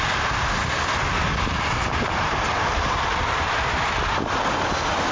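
Steady rushing wind noise on a helmet-mounted camera's microphone while cycling, with road traffic running alongside.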